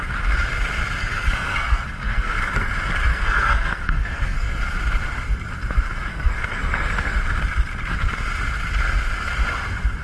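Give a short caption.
Skis hissing and scraping steadily over packed, groomed snow on a downhill run, with wind rumbling on the action camera's microphone.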